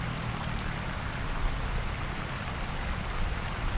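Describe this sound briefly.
Busy city street traffic: a steady hiss of passing vehicles over low engine rumble.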